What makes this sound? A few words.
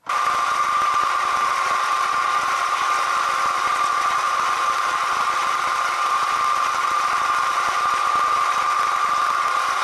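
milling machine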